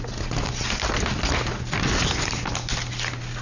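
Sheets of paper rustling and being shuffled through by hand, with scattered short clicks and knocks, over a faint steady electrical hum.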